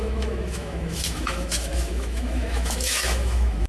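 Dry baobab fruit pulp and woody shell pieces being handled and scraped on a plastic tray: light rustling with a few small clicks, and one louder scraping rustle about three seconds in.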